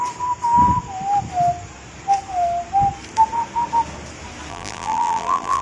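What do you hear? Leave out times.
A person whistling a wandering tune in short phrases: a clear single tone stepping up and down. A few soft low thumps sound underneath.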